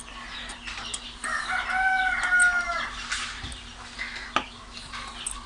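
A rooster crowing once: one drawn-out call of about a second and a half around the middle, dipping slightly at its end. Small clicks come from the screw of a fiber-optic cleaver being turned by hand.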